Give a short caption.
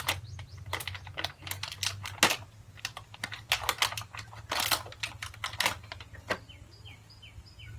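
Plastic packaging crinkling and crackling in the hands as it is torn open: a run of irregular sharp crackles.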